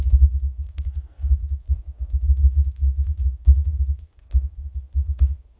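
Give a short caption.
Typing on a computer keyboard: rapid keystrokes in bursts.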